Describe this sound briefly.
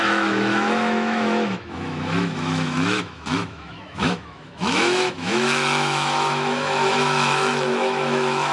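Monster truck engine revving hard.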